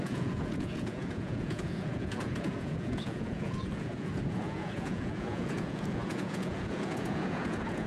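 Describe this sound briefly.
Miniature Flying Scotsman 4472 steam locomotive and its passenger cars running along the track, a steady rumble of wheels on rails.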